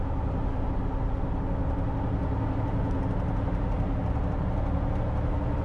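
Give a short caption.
Cabin noise of a Jeep Wrangler TJ cruising at highway speed on aggressive Super Swamper TrXus M/T mud-terrain tires, heard from inside with the windows up. A steady drone of tire hum, road noise and the 4.0-litre straight-six engine.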